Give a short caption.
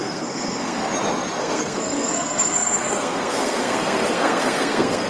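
Hong Kong double-decker electric tram running along its street track, heard from the upper deck: a steady running noise with the steel wheels squealing against the rails in thin high tones that come and go.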